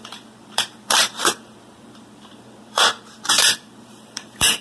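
An empty AR-15 rifle's action worked by hand: the bolt carrier and charging handle give a series of sharp metal clacks, loudest about three seconds in, as the bolt hold-open / bolt release is tested for the fault the owner is chasing.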